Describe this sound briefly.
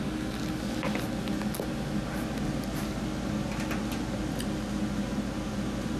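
A steady low hum.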